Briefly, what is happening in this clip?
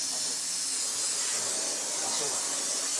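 Gas brazing torch flame hissing steadily as it heats a bridge being brazed between the chainstays of a steel bicycle frame.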